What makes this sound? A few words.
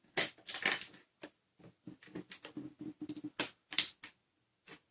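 plastic parts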